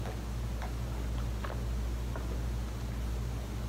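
A man sipping and swallowing beer from a glass: about six faint, irregularly spaced mouth and swallow clicks over a low steady hum.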